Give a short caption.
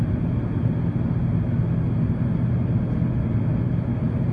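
Steady low rumble of an Airbus A380's engines heard inside the passenger cabin, with a hum of a few steady low tones under it.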